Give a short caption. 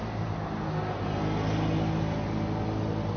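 A motor vehicle's engine running steadily, with road traffic.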